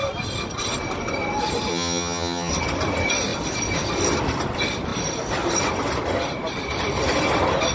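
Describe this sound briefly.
City tram running on street rails with its wheels squealing: thin, steady, high-pitched tones held over the rumble of the car.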